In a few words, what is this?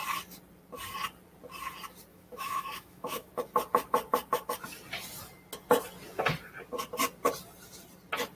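pencil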